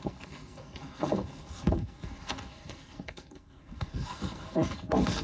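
A large folded flip-mat of stiff coated paper being unfolded and spread out across a wooden table: rustling and scraping handling noises in several short bursts, the loudest about four and a half seconds in.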